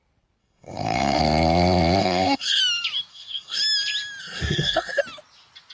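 A kitten mewing in high-pitched cries: a few short calls that fall in pitch, then one long call, then another short one. Before the cries there is a brief wavering pitched sound, and near the end a loud low steady sound starts.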